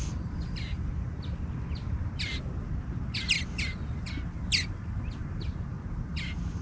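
Bird chirping: about ten short, sharp, high calls at irregular intervals, over a steady low rumble.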